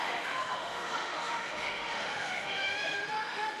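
Arena crowd murmur: a steady hum of many indistinct voices, with scattered faint shouts.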